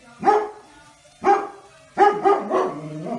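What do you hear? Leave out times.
Bernese Mountain Dog barking at a small toy drone.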